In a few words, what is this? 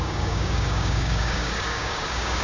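drone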